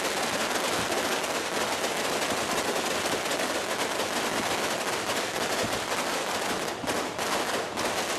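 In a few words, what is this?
firecrackers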